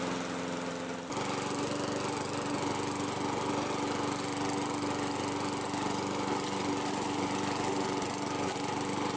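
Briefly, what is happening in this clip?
Lawn-Boy Commercial walk-behind mower's newly fitted replacement engine catching on the pull and running steadily on its first start. The engine's condition had been unknown, and it keeps running.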